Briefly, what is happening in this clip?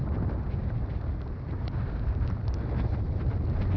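Wind buffeting on the microphone of a vehicle-mounted camera, riding in the rain: a loud, steady low rumble with many scattered sharp ticks that fit raindrops striking.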